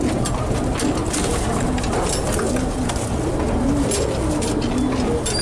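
Many domestic pigeons cooing in a wire-caged loft, their low wavering coos overlapping, with a few light clicks.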